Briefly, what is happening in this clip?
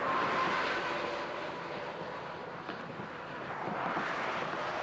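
Highway traffic.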